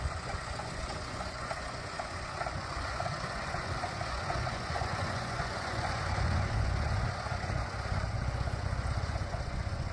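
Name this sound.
tractor engine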